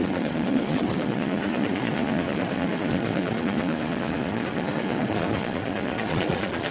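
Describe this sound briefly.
A narrow-gauge steam train running, with a steady rumble and rail clatter from the moving carriage, heard partly through an open carriage window.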